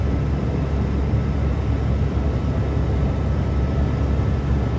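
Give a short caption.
Helicopter engine and rotor noise heard from inside the cabin: a loud, steady low drone with a faint steady high whine above it.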